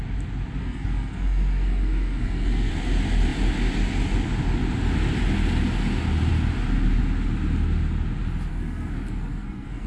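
Noise of a passing vehicle swelling and fading over about five seconds, over a steady low rumble.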